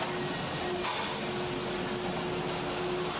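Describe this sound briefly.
Peddinghaus BDL 1250/9A structural steel beam drilling line running: a loud, steady mechanical noise, with a steady tone that keeps cutting in and out, while a steel beam is carried along the roller conveyor.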